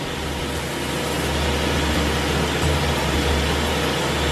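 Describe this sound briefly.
Steady drone of ship's engine-room machinery: a strong low hum under an even hiss, with no breaks.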